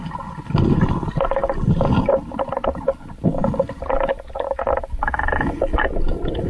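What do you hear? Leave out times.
River water moving past a submerged action camera, heard underwater: a muffled low rush and gurgle with frequent small knocks and clicks.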